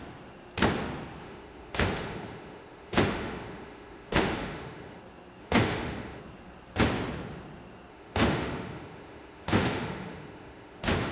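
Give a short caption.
Repeated heavy blows of a hand-held tool against a cracked glass door pane covered with 3M S140 safety and security film.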